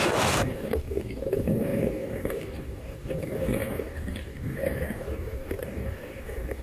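Water splashing in a shallow creek, then, under half a second in, the sound turns abruptly dull as the microphone goes underwater: a muffled low rumble of moving water with a sharp click just after and occasional faint ticks.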